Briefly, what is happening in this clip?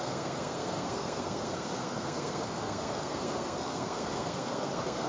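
River water spilling over a weir: a steady, even rush.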